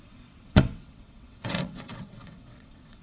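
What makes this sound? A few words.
knock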